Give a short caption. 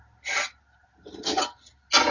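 Handling noise of a pressed-steel Nylint Ford Bronco toy body and a steel rivet tool: irregular scraping, rubbing and light metal clinks and knocks as the tool is fitted against the body.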